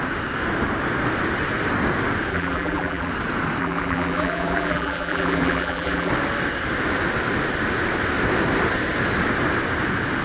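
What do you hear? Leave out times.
Brushless electric inrunner motor of an RC flying wing whining in flight, heard from an onboard camera under steady wind rush.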